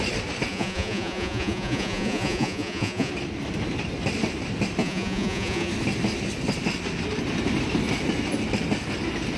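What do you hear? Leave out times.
Freight train cars rolling steadily past, a continuous rumble with the wheels clacking over rail joints. The cars are covered hoppers, centerbeam lumber flatcars and boxcars.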